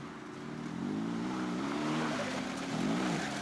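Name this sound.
vehicle engine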